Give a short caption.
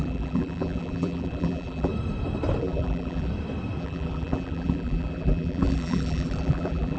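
Deutsche Bahn ICE high-speed trains moving slowly along the platform tracks. There is a continuous low rumble under several steady high-pitched wheel squeals and scattered clicks over the rails.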